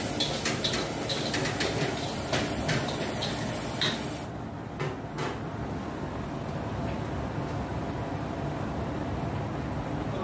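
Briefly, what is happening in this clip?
A metal spatula scraping and clacking against a wok while onions are stir-fried, over the steady noise of a gas wok burner running full and the frying sizzle.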